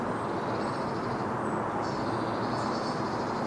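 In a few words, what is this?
traffic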